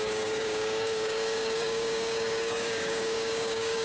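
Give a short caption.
BMW S1000RR superbike's inline-four engine held at high revs flat out on a straight: a steady, high-pitched whine that climbs slowly.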